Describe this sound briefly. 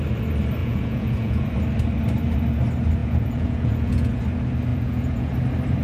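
Hindustan Ambassador car driving, its engine running steadily under a constant road rumble, heard from inside the cabin.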